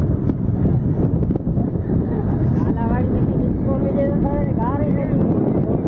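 Loud wind buffeting a phone's microphone on the open deck of a fishing boat at sea, a constant low rumble, with men shouting over it about halfway through.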